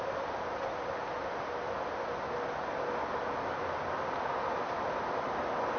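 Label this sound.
insects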